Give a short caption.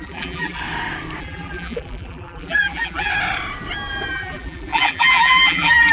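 Gamefowl roosters crowing one after another.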